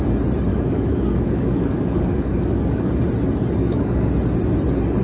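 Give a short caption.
Jet airliner cabin noise in flight, heard from a window seat over the wing: a loud, steady rush of engines and airflow, heaviest in the low end.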